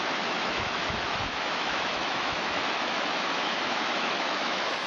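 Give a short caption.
Water rushing down a rocky mountain waterfall, a steady hiss of falling and splashing water.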